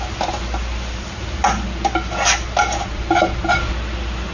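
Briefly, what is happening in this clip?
Black plastic spatula stirring sautéed meat in a metal saucepan, scraping and knocking against the pan over a sizzle of frying.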